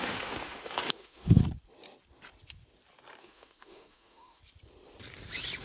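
Tent fabric rustling and crumpling as it is handled and spread out, with a soft thump about one and a half seconds in. After that, crickets chirping steadily in the background.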